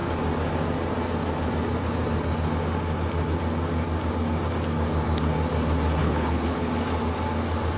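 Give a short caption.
Steady low drone of aircraft engines heard inside the cabin, with a constant rushing hiss of air over it.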